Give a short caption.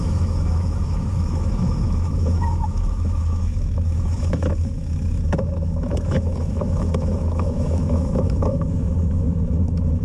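Steady wind buffeting on the microphone and the rumble of a cyclocross bike's tyres on dirt and tarmac while racing, with scattered knocks from bumps in the path.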